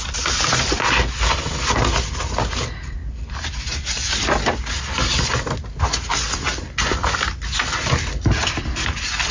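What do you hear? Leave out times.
Sheets of paper and card handled by hand: rustling, sliding against each other and being laid down on a cutting mat in a run of small, uneven bursts.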